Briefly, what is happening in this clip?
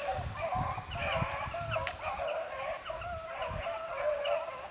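Pack of beagles baying while running a cottontail rabbit, several dogs giving wavering cries that overlap without a break.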